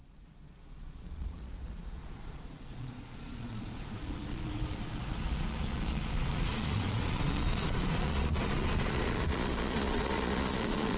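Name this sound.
music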